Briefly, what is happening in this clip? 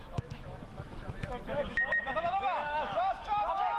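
Several men's voices shouting and calling out across an open pitch during a football match, overlapping one another, with a few sharp knocks among them.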